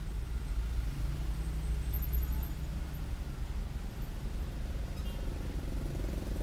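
Road traffic passing close by: engines of cars, a small truck and motorcycles running at low speed, a steady low rumble.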